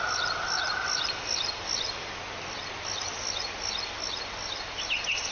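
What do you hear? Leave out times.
Birds singing over a steady outdoor hiss.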